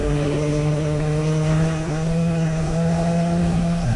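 Can-Am Maverick X3's turbocharged three-cylinder engine running steadily under throttle as the side-by-side drives, its pitch slowly rising, then breaking off abruptly near the end.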